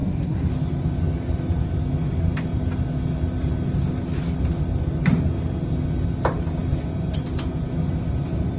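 Steady hum of factory machinery, with a few short sharp clicks and metal knocks from handling at the machine, the loudest about five seconds in.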